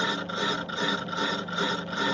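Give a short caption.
Metal lathe skimming the face of a rusty cast-iron brake disc with a single-point tool: a continuous rasping scrape of the cut.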